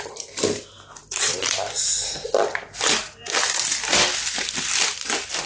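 A small cardboard earphone box being handled and opened by hand: a dense run of loud scraping, rustling and crinkling of the packaging, with one sharp knock about three and a half seconds in.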